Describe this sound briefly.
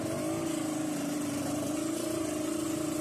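Dirt bike engine running as the bike is ridden, its pitch rising and falling with the throttle, heard loud and close with a steady hiss.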